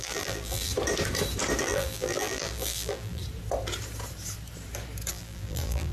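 Light scratching and small clicks of hands and metal tweezers working at the needle of a Cornely L chainstitch embroidery machine, freeing a chain stitch needle caught in thick yarn, with one sharper click about halfway through. A low steady hum runs underneath.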